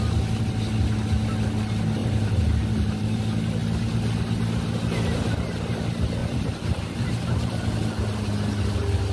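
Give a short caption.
Boat engine running steadily at cruising speed, a constant low drone, with water rushing along the hull.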